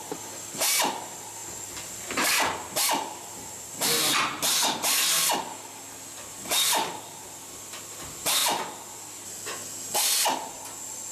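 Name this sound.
air drill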